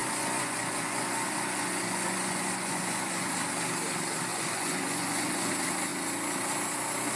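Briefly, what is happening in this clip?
Homemade band sawmill running steadily: its small gasoline engine drives the band blade through a log as the carriage is pushed along.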